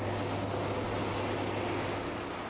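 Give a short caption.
Road train passing close by.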